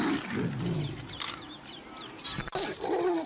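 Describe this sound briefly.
Tigers fighting.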